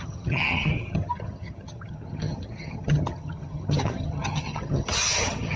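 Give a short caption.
Knocks and bumps of handling on a fishing boat's deck and live-well hatch.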